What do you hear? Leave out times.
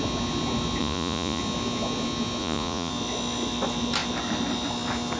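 Steady electrical hum over a background hiss.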